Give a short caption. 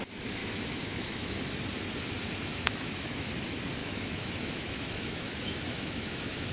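Steady rushing of a shallow, rocky river.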